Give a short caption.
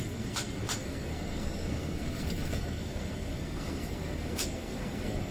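Ride noise inside a moving passenger vehicle: a steady low rumble, with sharp clicks and rattles about half a dozen times.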